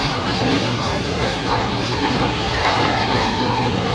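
Steady restaurant background noise, an even hum with faint voices of other people talking at a distance.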